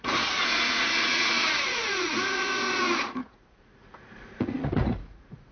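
Cordless drill driving a screw into a bench grinder's base for about three seconds; the motor whine drops in pitch partway through as the screw tightens, then stops. A few knocks follow about four and a half seconds in.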